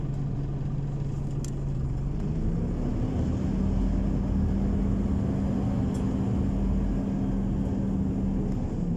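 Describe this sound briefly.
Scania OmniCity city bus's engine heard from inside the bus, idling steadily.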